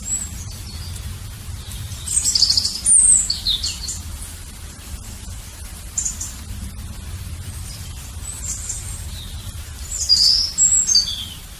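Birds chirping: quick high chirps and short falling whistles in clusters, loudest about two to four seconds in and again near the end, over a low steady rumble.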